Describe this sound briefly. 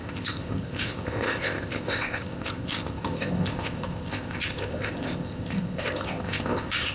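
Chewing and mouth sounds of a person eating cooked fish, with small clicks here and there.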